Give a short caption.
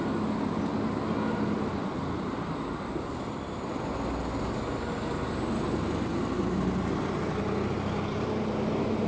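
Busy street traffic: motorcycles and city buses running and passing.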